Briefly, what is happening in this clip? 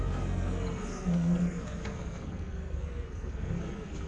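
An engine running and working, its pitch rising and falling again and again, with a few sharp knocks in between.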